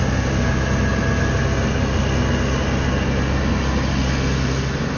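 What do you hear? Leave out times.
Komatsu PC195LC excavator's diesel engine running steadily under hydraulic load as it digs and swings soil into a dump truck.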